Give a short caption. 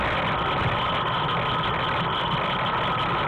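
Steady, loud rolling noise of a dog-drawn tricycle moving along an asphalt road, unchanging throughout.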